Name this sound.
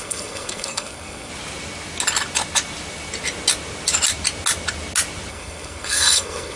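camera lens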